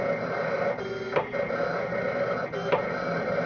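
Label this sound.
vinyl cutter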